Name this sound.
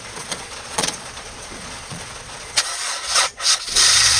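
car engine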